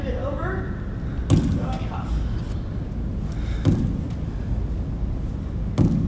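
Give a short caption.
A lacrosse ball knocking sharply off a painted block wall in a wall-ball drill, the rebound caught in a lacrosse stick.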